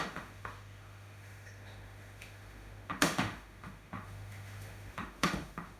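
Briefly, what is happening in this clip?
A tennis ball hit with a wooden cricket bat.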